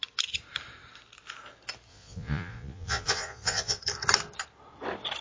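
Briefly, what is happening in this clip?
Scattered clicks and light rattles from handling a bolt-action .22 rifle on a bench rest.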